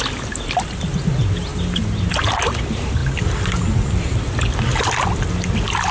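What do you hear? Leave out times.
Hands scooping wet mud and sloshing through shallow muddy water, with three longer bouts of splashing and smaller splashes and slaps of mud between them.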